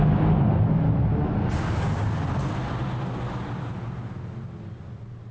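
Sports car engine passing close, then fading steadily as the car drives off down the tunnel, its low engine note echoing off the tunnel walls.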